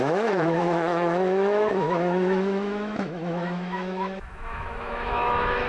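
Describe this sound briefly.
Rally cars driven flat out one after another, their engines revving up and down quickly through gear changes, with tyres skidding. The sound changes abruptly a few times as one car gives way to the next.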